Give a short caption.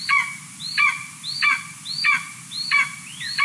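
Young golden eagle begging for food at the nest.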